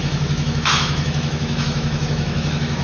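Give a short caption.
A steady low machine hum.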